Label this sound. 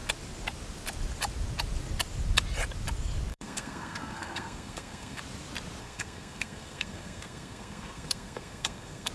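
chewing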